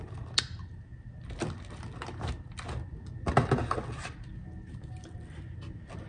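Soft, scattered eating sounds close to the microphone: brief clicks and mouth smacks, with the busiest stretch around the middle.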